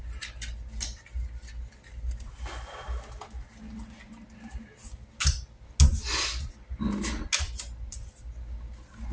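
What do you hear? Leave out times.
Playing cards and paper being handled on a desk.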